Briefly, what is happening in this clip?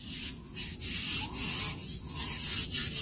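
Gloved hands rubbing boiled linseed oil into a wooden mallet head: a continuous rubbing with many quick, uneven strokes.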